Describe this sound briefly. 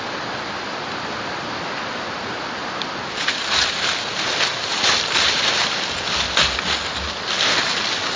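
Steady rushing of a shallow river.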